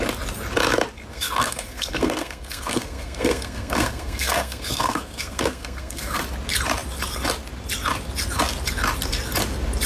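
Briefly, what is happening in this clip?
Crushed ice being bitten and crunched between the teeth.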